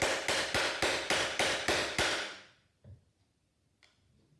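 A hammer tapping a brass fret caul to drive fret wire into a guitar fingerboard: a steady run of sharp, ringing metal-on-metal taps, about four a second, that stops a little over two seconds in.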